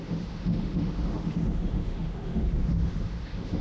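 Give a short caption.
Thunderstorm: steady heavy rain with continuous rolling thunder, the rumble swelling and easing several times.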